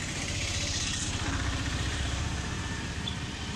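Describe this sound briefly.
Road traffic.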